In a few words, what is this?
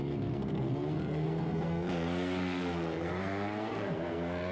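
motorcycle engine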